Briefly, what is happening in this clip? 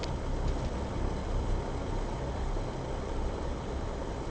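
A steady low rumble with scattered sharp clicks.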